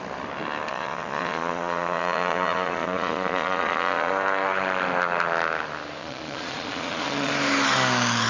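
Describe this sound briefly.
Single-engine piston light aircraft flying low past, one after another.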